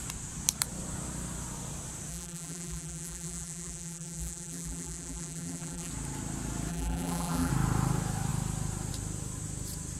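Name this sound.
monkey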